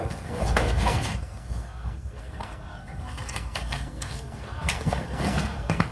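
Zipper of a soft fabric carrying bag being opened, with cloth rustling and a few light clicks and knocks as the folding metal camping stove inside is handled.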